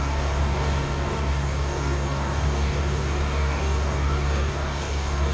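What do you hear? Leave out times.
Ursus C-360 tractor's four-cylinder diesel engine running steadily under load while pulling a field cultivator, heard from inside the cab.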